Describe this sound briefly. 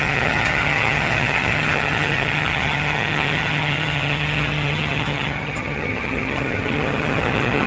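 Yanmar EF514 tractor's diesel engine running steadily while the tractor pushes loose soil with its front blade.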